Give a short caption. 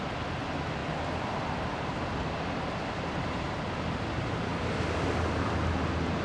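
Steady rushing of a mountain waterfall and cascade.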